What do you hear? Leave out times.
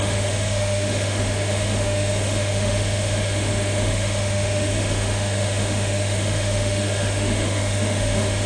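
Primus RS16 front-loading washing machine running, its drum turning at speed with a steady motor hum and whir.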